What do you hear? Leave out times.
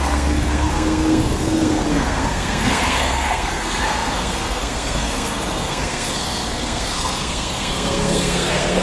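Road traffic on a city street: cars and trucks going by with a steady rumble of engines and tyres.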